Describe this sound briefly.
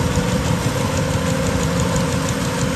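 Kubota DC-105X combine harvester running steadily under load as it cuts and threshes rice: an even engine drone with a steady mid-pitched tone over it.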